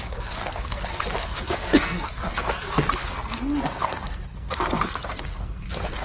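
A hooked yellowtail amberjack (hiramasa) thrashing and splashing at the surface beside a kayak, in irregular splashes over a steady rumble of wind on the microphone.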